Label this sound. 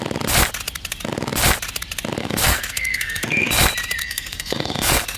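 impacts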